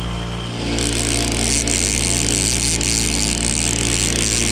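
Boat motor running steadily at an even speed, with wind and water hiss that gets louder about half a second in.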